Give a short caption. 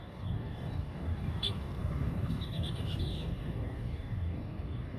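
Street traffic on a busy main road: motorcycle taxis, minibus taxis and cars passing, with a steady low rumble of engines and tyres.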